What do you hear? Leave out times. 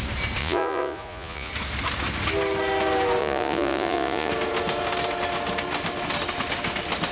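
Amtrak GE P42 diesel locomotive's horn sounding in four blasts.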